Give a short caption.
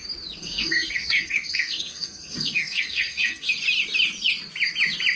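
A pen of young light Sussex and black leghorn chickens peeping together: a constant chorus of short, high cheeps, each falling in pitch.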